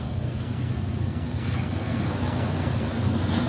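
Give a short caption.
Strong wind buffeting the microphone over a rough, choppy sea, with waves washing and slapping against a harbour pier. A steady low hum runs underneath.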